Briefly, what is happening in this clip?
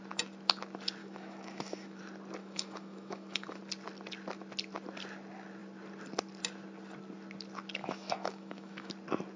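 Close-miked eating of duck curry: chewing and biting, heard as many short wet mouth clicks and smacks, over a steady low hum.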